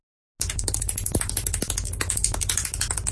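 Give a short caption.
Plastic model-kit (Gunpla) parts being pressed and snapped together by hand.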